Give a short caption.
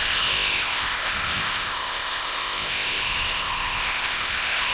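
Power sander running continuously against body filler. Its whine repeatedly dips in pitch and comes back up as it is pressed into the panel and eased off.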